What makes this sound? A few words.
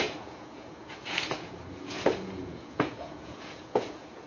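dancing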